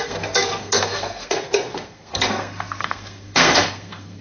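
Kitchen utensils and a saucepan lid knocking and clattering against a metal saucepan in a series of sharp knocks, the loudest about three and a half seconds in.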